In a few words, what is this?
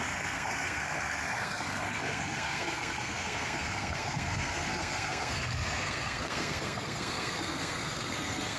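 wind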